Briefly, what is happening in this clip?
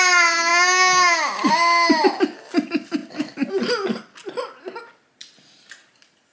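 A person crying.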